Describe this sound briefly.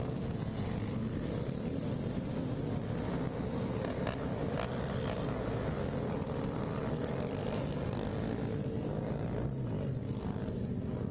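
Two-stroke 125 cc dirt bike engine (Husqvarna TE125) running hard under load, with wind noise.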